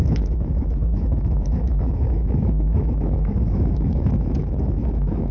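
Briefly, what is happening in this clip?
Steady, loud low roar of a jet airliner's cabin on descent: engine and airflow noise coming through the fuselage beside the window.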